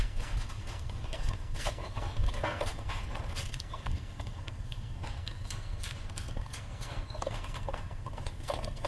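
Bundles of insulated electrical wire being handled and pushed into a sub-distribution board box: irregular taps, knocks and rustles of the cables against the box and breakers, over a low steady rumble.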